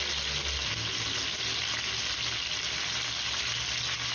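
Seasoned chicken pieces frying in hot oil in a nonstick frying pan: a steady sizzle with faint scattered crackles.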